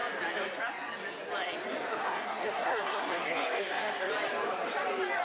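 Many people talking at once in a crowded room, an even murmur of overlapping conversations with no single voice standing out.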